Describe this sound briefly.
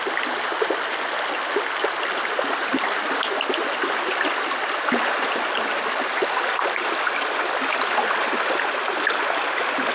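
Shallow river running over a gravel bed: a steady babbling flow, with scattered faint ticks over it.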